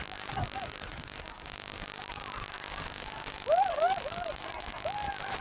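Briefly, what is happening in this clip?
Stadium crowd cheering and clapping as a player breaks clear and scores a try.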